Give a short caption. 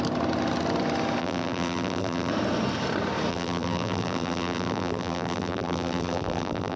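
Cruiser motorcycle engines pulling away from a stop and riding on.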